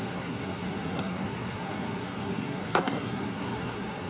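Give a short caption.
Steady low hum of room noise, with a few sharp clicks and small ticks as a precision screwdriver and the plastic mouse case are handled while the case screws are driven back in.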